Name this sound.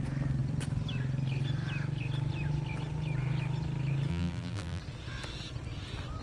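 birds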